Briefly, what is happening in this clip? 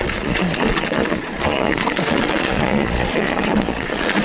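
Mountain bike going down a rough, rocky trail: irregular rattling and knocking as the tyres run over loose stones, with stretches of louder rushing noise.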